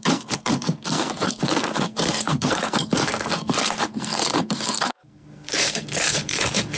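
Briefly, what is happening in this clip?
Hands squeezing, stretching and pressing several slimes in turn, making a dense run of small crackles, pops and squishes.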